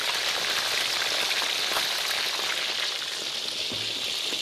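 Hot oil in a wok sizzling and crackling steadily as whole tilapia deep-fry, with a soft low knock about four seconds in.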